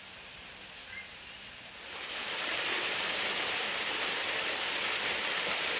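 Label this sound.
running water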